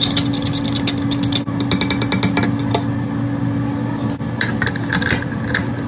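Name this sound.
fork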